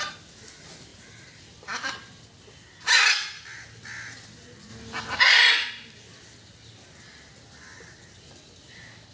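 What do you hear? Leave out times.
Indian peafowl calling: five loud, short calls spread irregularly through the stretch, with fainter bird calls between them.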